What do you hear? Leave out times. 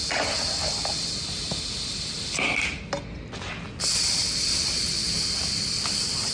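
Oil sizzling in a frying pan: a steady high hiss broken by a few short pauses.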